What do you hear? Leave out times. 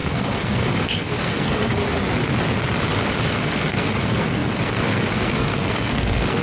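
Heavy rain falling steadily, broken by three brief silent gaps where separate recordings are cut together.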